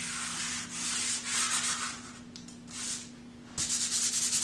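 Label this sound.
charcoal drawing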